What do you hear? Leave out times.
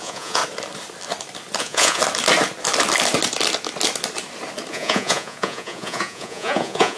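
A toy box's cardboard and clear plastic packaging being opened by hand.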